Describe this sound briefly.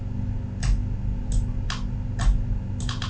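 Computer mouse clicking faintly.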